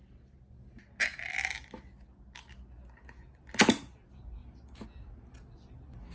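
A beer can's pull-tab cracked open with a sharp hiss about three and a half seconds in, the loudest sound. Before it, a brief scratchy noise about one and a half seconds in, and a few light clicks and taps.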